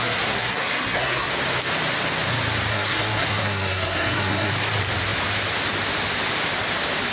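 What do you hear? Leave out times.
Heavy rain falling steadily on leaves and ground.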